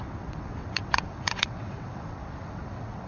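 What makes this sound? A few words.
rifle magazine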